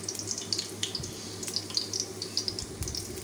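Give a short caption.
A kachori deep-frying in hot oil in a kadai.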